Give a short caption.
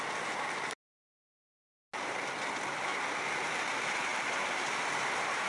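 Miniature park train running along its track, heard from a riding car: a steady rumble and rattle of the wheels on the rails, growing a little louder as it goes.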